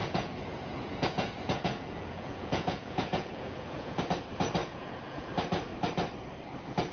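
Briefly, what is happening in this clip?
Nine-car E257 series 2000 electric express train running through at speed.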